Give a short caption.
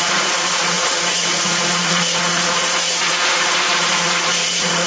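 Random orbit sander running steadily on pine stock, with a constant hum under the sanding noise.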